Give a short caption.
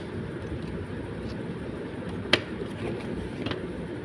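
Hard plastic pencil case being handled: short sharp plastic clicks and taps as its hinged lid is moved and the case is closed.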